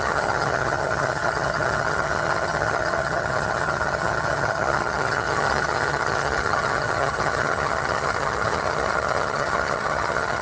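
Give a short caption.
Deutz F6L 413 air-cooled V6 diesel of a Brookville 15-ton mining locomotive running steadily.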